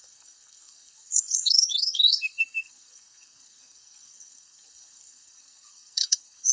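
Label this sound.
flycatcher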